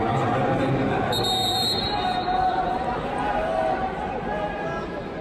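Voices and chatter echoing in a large gymnasium. About one and a half seconds in, a short high-pitched signal sounds for about half a second as the wrestling bout is stopped.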